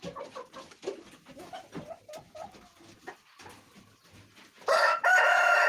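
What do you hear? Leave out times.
Rooster crowing.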